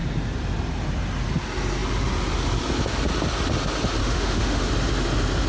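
Air rushing out of the 2019 Honda Odyssey's rear lower floor vent with the rear climate blower on maximum output. A steady rush with a low rumble, broken by irregular gusty thumps in the middle stretch.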